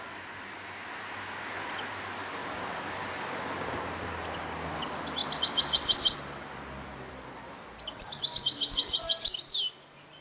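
Caged goldfinch × canary mule singing over steady background noise. Scattered single chirps give way to a fast trill of clicking notes about halfway through. Near the end comes a longer, faster trill that closes with a downward sweep.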